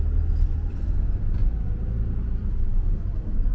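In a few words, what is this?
bus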